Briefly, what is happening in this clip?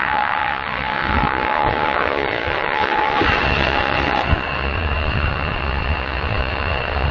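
Dassault Falcon 20 twin-jet engines running: a continuous rushing rumble with a steady whistling whine, broken by edits between clips of the jet climbing out and coming in to land.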